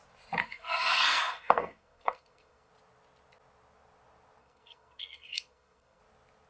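A wooden cutting board scraping across a wooden tabletop and set down with a knock, amid a few light handling clicks. About four and a half seconds in come a few brief light clinks as the stainless mesh sugar-dusting ball is handled.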